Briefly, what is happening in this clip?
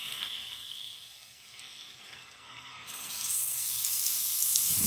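Water rushing through a newly fitted outdoor tap into a garden hose as the tap is opened.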